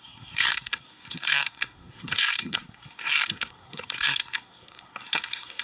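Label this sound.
ratchet wrench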